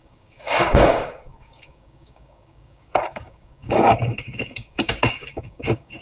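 Things being handled on a granite kitchen countertop right beside the microphone: a thump about half a second in, then a sharp click and a quick run of light taps, knocks and rustles.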